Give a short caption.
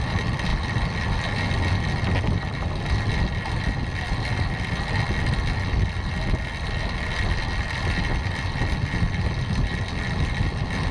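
Steady rush of wind over the microphone and tyre noise from a bicycle riding at about 26 mph on the wooden boards of a velodrome track, a constant low rumble with a steady hiss over it.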